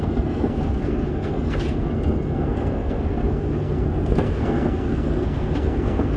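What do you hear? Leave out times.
Running noise inside a Toei 5300 series commuter train car: a steady, loud rumble of wheels on rail and car body, heard through a tunnel for most of it.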